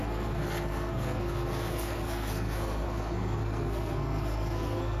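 An engine running steadily at one constant speed, a low, even drone with no revving.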